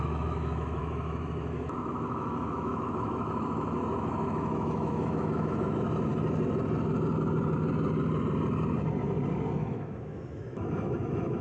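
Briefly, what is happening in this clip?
Class 47 diesel locomotive sound, the Sulzer 12LDA28 engine running steadily with deep tones.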